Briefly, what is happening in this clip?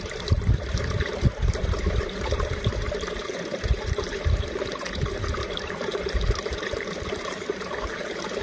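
Shallow stony stream trickling steadily over pebbles.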